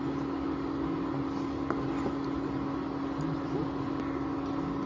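A spatula is stirring and scraping a thick besan, sugar and coconut barfi mixture in a non-stick kadhai, over a steady hum from the cooktop. There is one short click about one and a half seconds in.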